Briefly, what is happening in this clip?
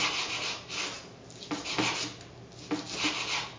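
Kitchen knife chopping raw sirloin steak by hand on a wooden cutting board.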